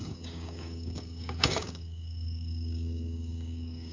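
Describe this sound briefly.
Crickets chirping steadily in the dark.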